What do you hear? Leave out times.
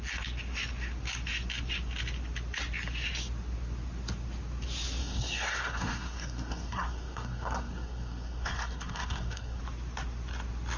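Small scissors snipping off sticker edges that overhang a paper planner page, in short scattered snips with paper rustling between them.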